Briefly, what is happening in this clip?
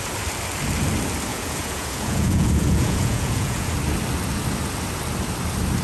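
Heavy rain falling steadily, with thunder rumbling.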